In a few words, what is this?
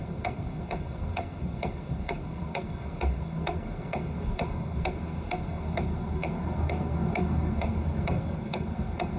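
solar toy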